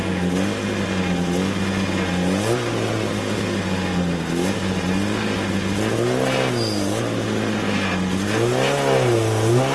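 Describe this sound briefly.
Rally car's engine idling steadily.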